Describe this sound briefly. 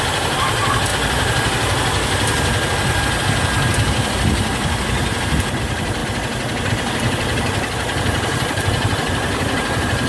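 Motorcycle engines idling in a steady low rumble, with a crowd's voices underneath.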